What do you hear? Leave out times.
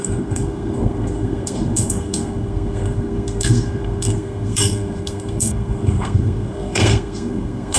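Scattered light clicks and taps of metal tweezers and a small wooden stick against a phone circuit board and its metal PCB holder, irregular.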